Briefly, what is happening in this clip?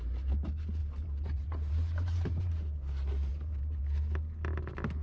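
Irregular clicks and knocks of hand tools and loose metal hardware being handled, over a low steady rumble.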